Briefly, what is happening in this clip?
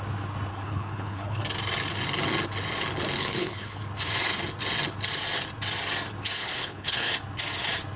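Wood lathe running with a steady low hum while a hand-held turning chisel scrapes and cuts into the spinning wooden cylinder.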